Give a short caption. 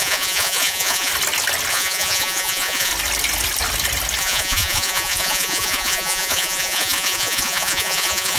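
Steady trickling and splashing of running water into a garden fish pond, with a few brief low rumbles along the way.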